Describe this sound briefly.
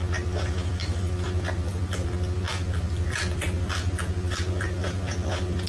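A person chewing food with many short, wet mouth clicks scattered throughout, over a steady low hum.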